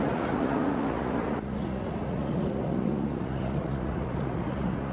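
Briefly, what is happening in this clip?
Steady hum of distant road traffic.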